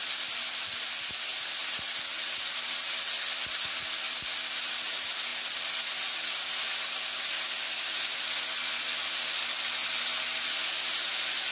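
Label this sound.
rotary hammer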